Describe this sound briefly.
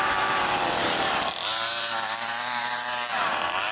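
27cc two-stroke gas engine of a large-scale RC monster truck running at high revs as it drives on pavement, the pitch dropping off and climbing back several times with the throttle.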